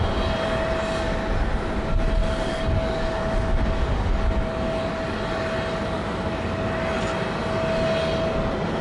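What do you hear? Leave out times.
Boeing 777-300ER's GE90 turbofan engines running with a steady whine as the airliner moves along the runway.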